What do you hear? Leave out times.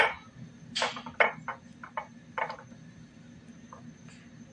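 Several sharp clicks and light clinks of kitchen utensils being handled.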